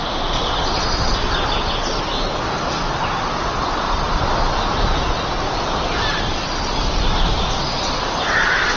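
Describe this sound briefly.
Outdoor ambience: birds chirping and calling over a steady background hiss.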